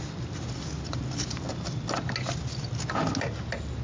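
Scattered light clicks and taps from a gloved hand handling the throttle cable and its fittings, irregular and faint.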